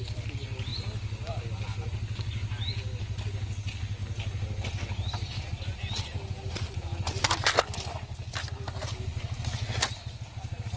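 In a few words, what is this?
motorcycle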